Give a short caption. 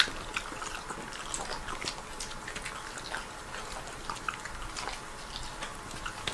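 Shiba Inu dogs chewing and biting pieces of steak.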